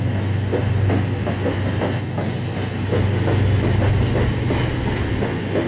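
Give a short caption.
Freight train of cement tank wagons pulling out and rolling past, with dense clickety-clack of the wheels over the rail joints above a steady low rumble.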